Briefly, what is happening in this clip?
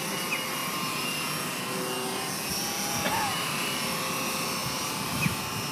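Brushed electric motor and propeller of a small radio-controlled Super Cub biplane flying at a distance: a faint, steady whine that drifts slightly in pitch.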